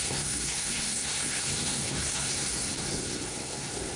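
Tempering of mustard seeds, urad dal, dried red chillies, curry leaves and garlic sizzling in hot oil in a pan, stirred with a spatula at first. The sizzle fades gradually.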